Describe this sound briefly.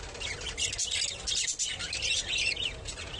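Budgerigars chattering and chirping: a dense, unbroken stream of short, high calls.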